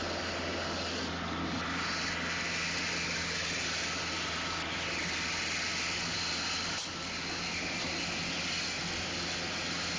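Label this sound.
tractor engine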